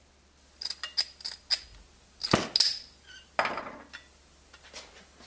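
Acetylene soldering torch being lit: a run of sharp metallic clicks, the loudest a pair about two and a half seconds in, then a short gush of hiss a second later as the gas catches.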